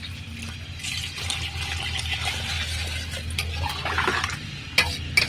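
Water pouring into a metal cooking pot of pork curry, followed by a ladle stirring the watery curry, with a few sharp knocks of the ladle against the pot near the end.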